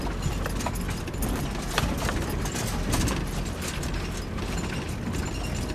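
A 4WD driving along a rough sandy, stony track, heard from inside the cabin: a steady rumble from the engine and tyres, with frequent rattles and knocks from the vehicle bouncing over the track.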